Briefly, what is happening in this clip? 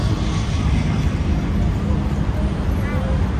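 Outdoor city ambience: a steady rumble of road traffic, with faint voices of people nearby.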